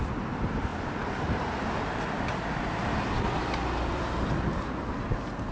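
Steady road-traffic noise, an even wash with a low rumble underneath and no distinct passing vehicle.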